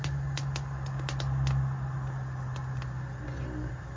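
Jalapeño pepper roasting directly over a propane stove burner's flame, its blistering skin giving off irregular sharp pops and crackles over a steady low hum.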